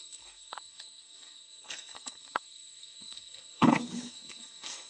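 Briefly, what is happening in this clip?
Domestic pig grunting.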